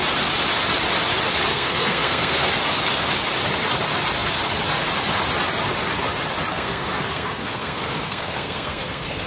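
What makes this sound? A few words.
waterfall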